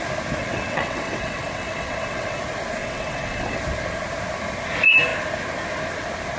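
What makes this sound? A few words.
room tone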